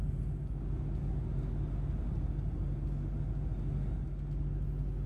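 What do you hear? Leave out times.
DAF XG truck's diesel engine running with a steady low drone.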